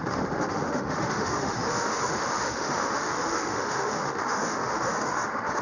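Heavy storm surf breaking and churning along the shore in typhoon-strength wind, with wind buffeting the microphone. A loud, steady noise with no let-up.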